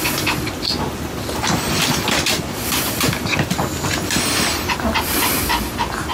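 A long-haired Chihuahua panting close by, faint, with scattered light clicks and taps that are strongest around the middle.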